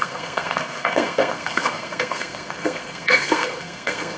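Wooden spatula stirring and scraping a thick curd-based curry in a pan, with scattered light knocks over a low sizzle of the simmering curry. One sharper scrape or knock comes about three seconds in. The stirring is kept going so the curd does not split.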